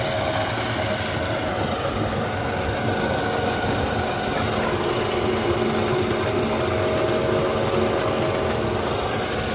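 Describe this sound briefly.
A motor-driven water pump running steadily, a continuous mechanical hum with a few tones that waver slightly in pitch.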